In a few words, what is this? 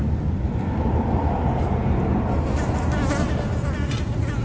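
insect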